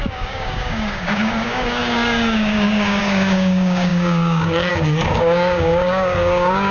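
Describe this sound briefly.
Renault Clio R3 rally cars' two-litre four-cylinder engines driven hard on a stage, the revs climbing and dropping again and again through gear changes.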